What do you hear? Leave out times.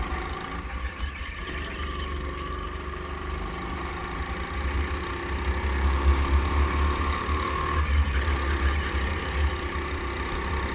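Go-kart running a lap, recorded on board.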